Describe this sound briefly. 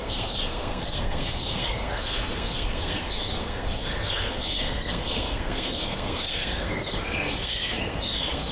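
Garden birds calling and singing together: a dense chorus of rapid, repeated short high chirps, over a low background rumble.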